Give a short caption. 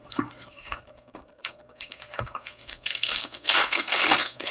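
Foil trading-card pack wrappers being torn open and crinkled by hand, in several bursts of rustling with short quiet pauses between.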